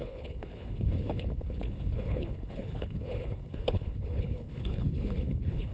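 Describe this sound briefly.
Cross-country skis swishing over a snow-covered track and ski poles planting, under a low rumble on the camera's microphone.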